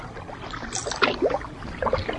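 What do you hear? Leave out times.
Kayak paddle strokes on calm river water: the blades of a double-bladed paddle dipping in and lifting out, giving an irregular patter of small splashes and drips. It starts a moment in, after a brief silence.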